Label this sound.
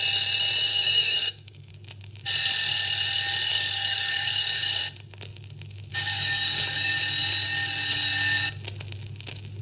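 alarm clock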